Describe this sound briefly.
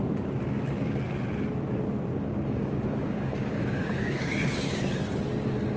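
Toy remote-control car's electric motor whining, its pitch rising and falling again and again with the throttle as the car drifts on a hard floor, over a steady low hum.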